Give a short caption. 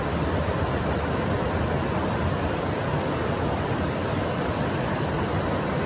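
Steady rain falling, a dense even hiss.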